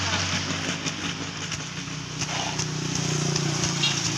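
An engine running steadily with a low, even hum. Under it, a few soft knocks from a wooden pole pounding sawdust down inside a plastic bag.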